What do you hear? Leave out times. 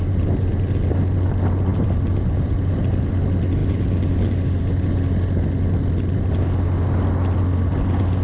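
Motorcycle engine running steadily at cruising speed, with wind and road noise from riding.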